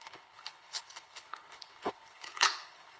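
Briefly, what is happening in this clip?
Small scattered clicks and ticks of a clear plastic CPU tray being handled as thermal paste is spread on the processor.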